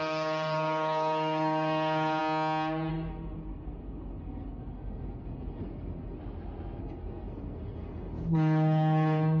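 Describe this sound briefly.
GM EMD G22UB diesel locomotive pulling a ballast train past, its Wabco E2 air horn sounding three blasts.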